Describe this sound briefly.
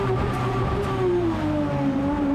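Suzuki GSX-R 1000 inline-four motorcycle engine in a Fiat X1/9 race car, heard from inside the cockpit, running hard through the gears. Its pitch drops and climbs again several times as the driver shifts between first and third.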